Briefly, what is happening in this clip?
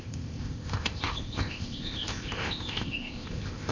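Footsteps through grass, with a few faint sheep bleats now and then.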